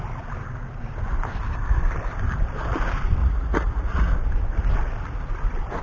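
Wind buffeting the microphone in a low, uneven rumble, with a few short, sharp clicks.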